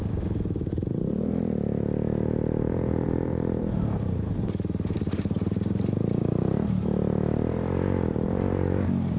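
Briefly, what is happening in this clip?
KTM Duke's single-cylinder engine pulling the bike along a rough dirt track, its pitch climbing as the throttle is opened and dropping each time it is closed, again and again.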